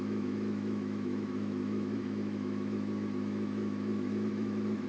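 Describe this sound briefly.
2001 Yamaha YZF-R6's inline-four engine idling steadily through a Two Brothers full aftermarket exhaust.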